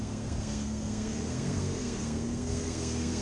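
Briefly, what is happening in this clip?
Sea-Doo Spark personal watercraft's three-cylinder engine running hard over choppy water, its pitch rising and falling repeatedly with throttle and wave impacts, over splashing spray and wind noise.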